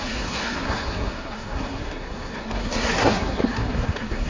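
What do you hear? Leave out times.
Wind rumbling on a GoPro action camera's microphone while riding a mountain bike over a trail, with tyre noise and scattered clicks and rattles from the bike.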